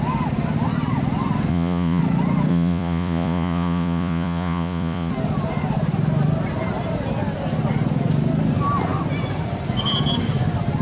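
Crowd of spectators talking and shouting over one another, with no single voice standing out. Beneath it a low rumble swells and fades every couple of seconds.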